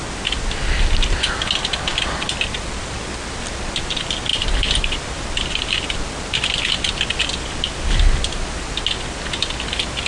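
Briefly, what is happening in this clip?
Computer keyboard typing: quick runs of keystrokes in bursts with short pauses between them.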